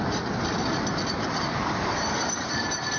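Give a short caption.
Budapest trams running past on the rails: first a work car rolls by with a steady rumble.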